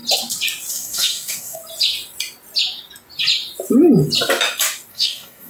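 Close-up eating sounds: crab shell and meat picked apart with plastic-gloved fingers, then wet chewing and lip smacking in short, sharp clicks about twice a second. A brief hummed voice sound falls in pitch about four seconds in.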